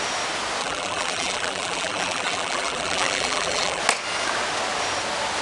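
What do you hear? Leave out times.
Steady outdoor background hiss.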